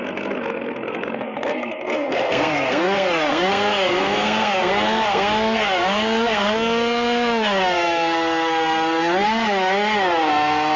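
Two-stroke chainsaw run hard through a log: the engine revs high, then gets louder from about two seconds in as it cuts. Its pitch dips and recovers again and again as the chain loads up in the wood, and it winds down near the end as the throttle is released.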